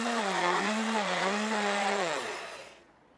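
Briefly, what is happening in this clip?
Hand-held stick blender running in a jug of chopped raw beetroot, its motor whine rising and dipping in pitch as the blades catch the pieces.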